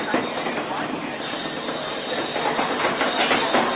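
Beetleweight combat robots fighting: a continuous clatter of knocks and scraping as the robots hit each other and skid across the arena floor, with a steady high whine underneath.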